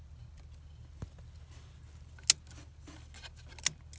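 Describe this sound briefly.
Handling of a new floor-mounted headlight dimmer switch and its wiring plug: scattered small clicks and rattles of plastic and metal.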